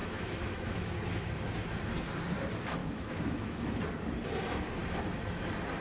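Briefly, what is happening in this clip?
Freight train's container flatcars rolling past: a steady low rumble of steel wheels on the rails, with a few sharp clicks.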